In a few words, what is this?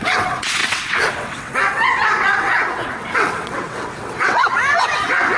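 dog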